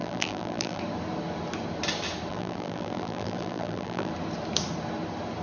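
Hard plastic holster parts being handled and fitted together: a few light clicks and a brief scrape about one and a half seconds in, over a steady background hum.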